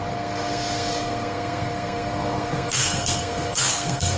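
Push-button piezo igniter on a mini camping gas stove clicking four times, sharp snaps about half a second apart, during an attempt to light the burner.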